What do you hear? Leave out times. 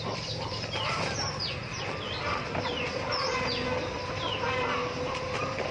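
Chickens clucking and giving short, high, falling chirps as they peck at food.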